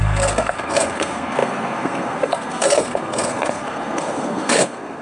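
Loaded Icarus bamboo longboard deck creaking and cracking under a rider bouncing on it, a string of short irregular cracks and clicks as it flexes. It is the noise that makes the flexy deck feel as if it is about to break.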